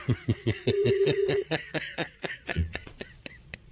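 A phone line's busy tone after the call is cut: a steady low beep that stops and sounds again about a second in. Bursts of laughter run over it and die away near the end.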